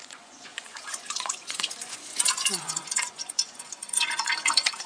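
Water splashing and dripping as it is poured from a toy boat into a metal pot, in quick irregular splashes. They come in two spells, about two seconds in and again about three and a half seconds in.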